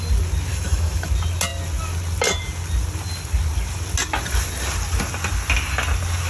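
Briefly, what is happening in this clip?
Metal spatula working in a wok of braised chicken, with three sharp clinks against the pan.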